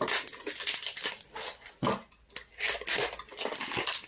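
Thin clear plastic deli cup and lid being handled and opened: an irregular string of sharp plastic clicks and crinkles.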